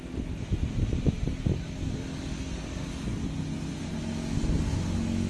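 A motor engine's steady low hum, growing louder in the second half, over an irregular low rumble.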